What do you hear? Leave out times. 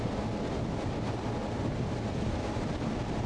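Steady low drone of a car ferry's engines, with wind on the microphone and the rush of the sea, heard from the open deck.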